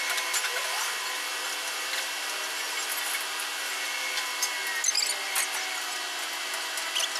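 Construction-site machinery running with a steady whine of several held tones, a short rising pitch about half a second in, and a cluster of clicks and rattles about four and a half seconds in.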